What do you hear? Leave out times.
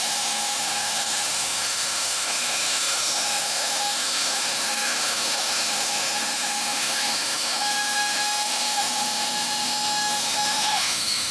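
Wood-Mizer LT15 band sawmill with its electric motor and band blade running, a steady hiss with a faint whine.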